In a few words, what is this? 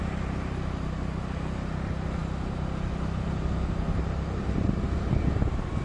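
vehicle engine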